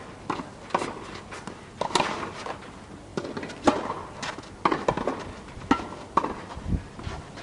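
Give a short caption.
Tennis ball bounced on the court before a serve.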